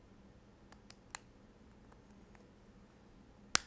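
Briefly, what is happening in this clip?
Five sharp, separate plastic clicks.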